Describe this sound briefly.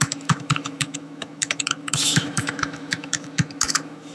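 Computer keyboard being typed on: a password being entered as a run of quick, irregular keystroke clicks, over a faint steady hum.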